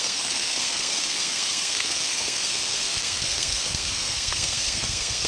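Steady rain falling on grass and leaves, an even hiss, with a low rumble joining about halfway through.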